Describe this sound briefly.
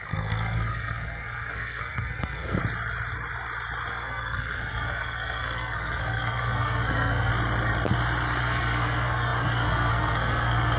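Farm tractor's diesel engine running steadily while pulling a spring-tine cultivator through the soil, growing louder as the tractor approaches.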